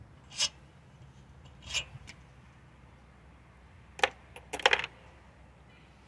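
Light metallic clinks from the Honda HR215 mower's partly removed carburetor as it is handled on its mounting studs. There are single clinks about a half and two seconds in, then several more in quick succession a little before the middle and just after it.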